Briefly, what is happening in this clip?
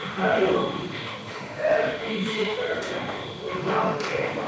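Close-up mouth sounds of someone eating seedless green grapes: about half a dozen sharp, wet clicks scattered through, over a low, muffled murmur of voice.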